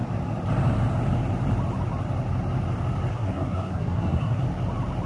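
Diesel locomotive engine running with a steady low drone as the locomotive moves off along the station tracks.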